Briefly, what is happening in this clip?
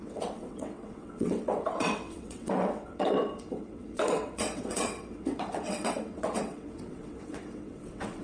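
Kitchen utensils clinking and knocking against dishes and cookware: irregular sharp strikes with short metallic ringing, several in quick runs.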